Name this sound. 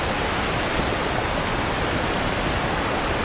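stream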